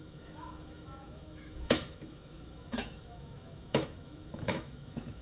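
Large kitchen knife chopping fried egg on a wooden cutting board: four sharp knocks roughly a second apart, then a fainter one near the end.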